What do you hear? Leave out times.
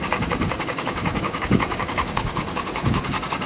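Labrador panting rapidly and steadily, close up.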